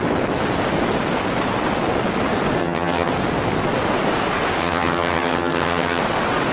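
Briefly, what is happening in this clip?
Steady, loud rush of freefall wind over a camera's microphone as skydivers fall.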